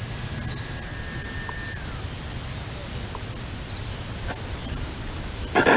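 Crickets trill steadily in the background. About five and a half seconds in, the E-flite Viper's 90 mm electric ducted fan suddenly rises to a loud rushing whine as the jet lands on the runway close by, throttled up into reverse thrust to slow it.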